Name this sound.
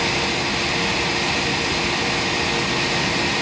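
jet engine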